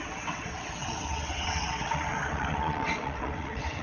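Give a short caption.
State Railway of Thailand diesel railcar train pulling out and rolling past, its engines running with a steady low rumble and the wheels rattling over the rails, growing slowly louder.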